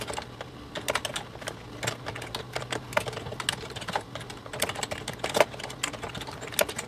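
Typing on a computer keyboard: irregular key clicks, a few strokes a second, as words are typed out.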